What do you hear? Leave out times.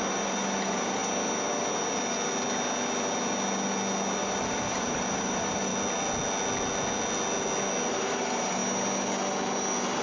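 MK-65 screw oil press running under load as it presses nigella seed, its motor and drive making a loud, even mechanical noise with a thin, steady high whine.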